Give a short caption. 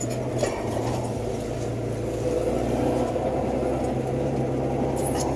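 Steady low engine drone and rumble heard from inside the cab of a heavy vehicle driving on a dirt road, with a few faint light rattles.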